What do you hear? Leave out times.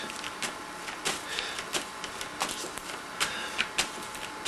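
Fingertips dabbing and tapping wet paint onto a canvas.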